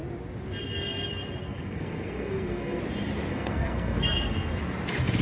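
Road traffic noise with faint voices, and two brief high-pitched tones. Near the end a vehicle engine close by grows suddenly loud.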